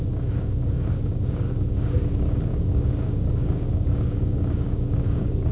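Steady low rumble of an idling diesel truck engine, heard from inside the semi-truck cab.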